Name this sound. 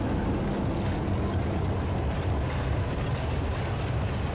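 freight train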